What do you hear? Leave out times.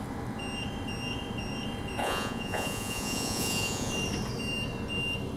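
Door-closing warning beeps on a Bombardier B-series electric train.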